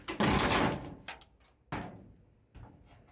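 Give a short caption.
Corrugated roofing sheet banging and rattling in a string of irregular, loud knocks, each with a short ringing tail, as it is pushed and wired up by hand.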